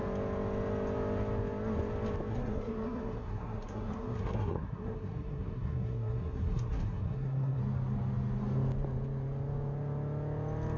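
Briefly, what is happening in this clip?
Subaru BRZ's flat-four engine heard from inside the cabin while driven hard, revving up through the gears: the pitch climbs steadily in each gear and drops back at each gear change, several times over.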